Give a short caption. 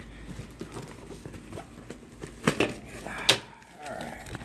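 A large taped cardboard box handled and shifted on a glass tabletop: low scraping and rustling.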